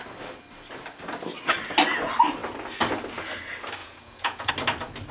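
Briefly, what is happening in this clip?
Quick footsteps and scattered knocks and clicks as people hurry into an elevator.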